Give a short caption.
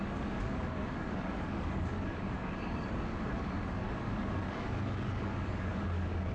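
City street traffic.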